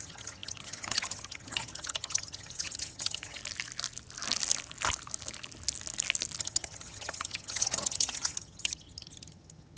Guck, Slime, slippery Jelly slowly kneading squeezing with Hands, some Bubbles
Slime, Guck, Jelly